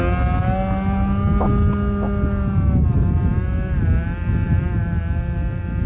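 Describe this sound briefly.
Evolution .36 two-stroke glow engine of an RC airplane running at full throttle with its propeller buzzing as the plane flies overhead.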